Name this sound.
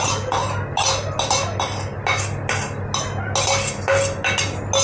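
steel bowl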